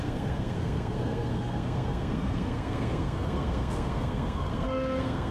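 Steady running noise of a Guangzhou Metro Line 14 train heard from inside the car as it moves through a station, a dense rumble of wheels on rail and drive equipment. A brief higher tone sounds about five seconds in.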